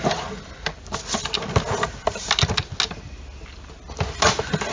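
A sheet of designer paper being handled and scored on a paper trimmer: soft sliding and rustling of the paper with a scatter of light taps and clicks, and one sharp loud click about four and a half seconds in.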